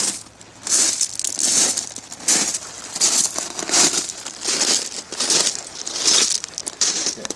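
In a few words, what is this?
footsteps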